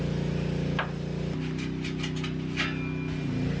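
A sharp knock about a second in, then a run of metallic clicks and knocks, as the old exhaust tip is worked loose by hand from the pickup's exhaust pipe. A steady low hum drones underneath.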